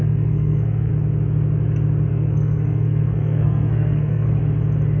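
A steady low machine hum, even and unchanging, like a motor or fan running continuously.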